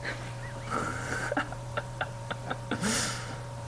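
A run of about six sharp clicks a few tenths of a second apart, from clicking at a computer, over a steady electrical hum. Near the end comes a short breathy exhale through the nose.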